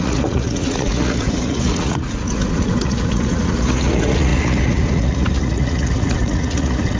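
A steady low rumble and hum, with scattered light clicks and knocks; the deepest part of the rumble drops away near the end.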